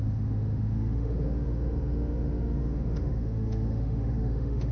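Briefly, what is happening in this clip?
Rotax 582 two-stroke engine of an X-Air microlight running at low ground power while taxiing on grass.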